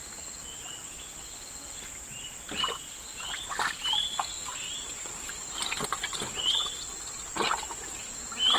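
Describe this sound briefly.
Outdoor ambience: a steady high-pitched insect drone, with scattered faint splashes and rustles and a few short chirps.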